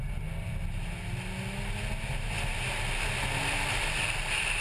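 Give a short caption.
Porsche Cayman's engine running hard on an autocross run, under a heavy rush of wind on an outside-mounted microphone.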